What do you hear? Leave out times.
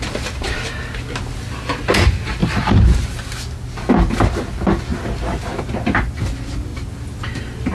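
Knocks and clunks from a lower kitchen cabinet as items are put away inside it and the cabinet is handled: a handful of separate bumps.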